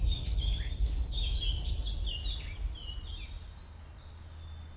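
Songbirds chirping and singing in quick short notes over a low steady rumble; the birdsong thins out about three and a half seconds in.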